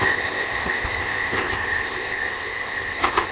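KitchenAid stand mixer running with a steady motor whine, its dough hook kneading a wet, high-hydration sourdough dough that smacks against the bowl. The smacking is the sign of the moisture in the dough, just the wetness wanted.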